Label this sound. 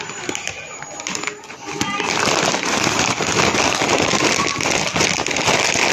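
plastic packet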